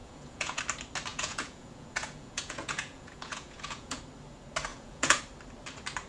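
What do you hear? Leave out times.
Typing on a computer keyboard: short runs of keystrokes broken by brief pauses.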